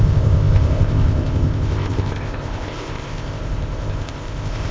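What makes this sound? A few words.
tractor engine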